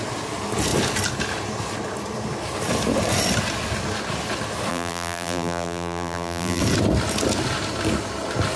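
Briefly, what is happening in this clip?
Hoover vacuum cleaner running as it picks up a test mess, its hissing rush swelling and dipping as it moves.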